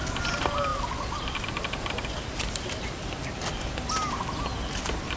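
Birds calling outdoors: two short whistled calls, rising then falling, about three seconds apart, and several quick trains of high ticking notes over a low steady background.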